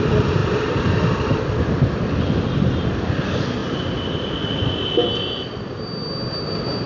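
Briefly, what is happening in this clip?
Steady rumble of a moving vehicle.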